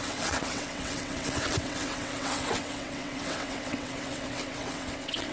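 Sewn cap fabric rustling and crinkling in the hands as it is turned right side out, a few soft crinkles over a steady low hum.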